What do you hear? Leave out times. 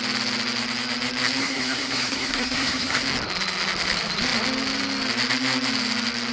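SK450 quadcopter's electric motors and propellers in flight, heard from the onboard camera.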